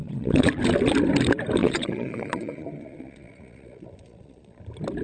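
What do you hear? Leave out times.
Scuba diver breathing through a regulator underwater.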